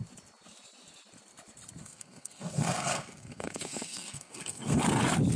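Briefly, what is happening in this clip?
Hoofbeats of a ridden horse on the dirt of a round pen.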